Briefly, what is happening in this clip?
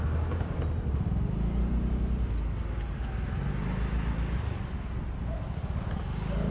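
Yamaha Mio Gravis scooter's 125 cc single-cylinder engine running on the move, its note rising and falling with the throttle, under steady road noise heard through a helmet-mounted microphone.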